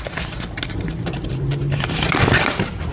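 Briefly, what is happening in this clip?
Candy packaging and a paper pamphlet being handled: scattered light clicks and rustles.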